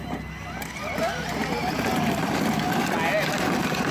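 A child's battery-powered ride-on toy jeep driving, its small electric motor and gearbox running with a steady low hum as the plastic wheels roll over concrete. Voices of people talking grow louder in the second half.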